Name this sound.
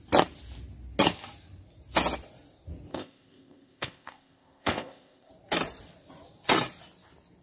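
hoe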